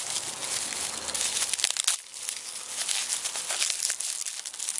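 Plastic bubble wrap crinkling and crackling as hands unwrap it from a small box, a dense run of quick crackles.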